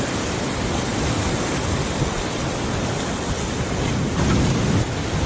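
Whitewater of a river rapid rushing and splashing around an inflatable raft, with wind buffeting the microphone; a louder surge about four and a half seconds in.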